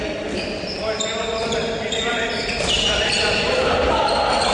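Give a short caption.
Handball game in a sports hall: the ball bouncing on the wooden court, with players' shouts.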